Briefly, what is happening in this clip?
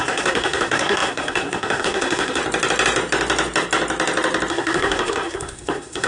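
Two flat metal scrapers chopping and tapping on the steel cold plate of a rolled ice cream machine, mashing apple into the ice cream base.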